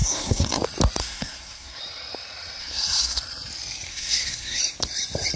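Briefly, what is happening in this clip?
Brushless RC monster truck driving hard over rough grass, its motor whining up and down with the throttle.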